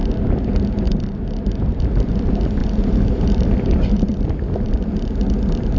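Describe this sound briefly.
Steady rush of wind and road noise on an action camera riding on a road bicycle at race pace, the tyres rolling on asphalt.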